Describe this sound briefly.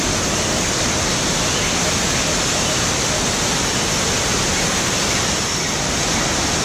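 River rapids and a small waterfall, the water rushing loudly and steadily.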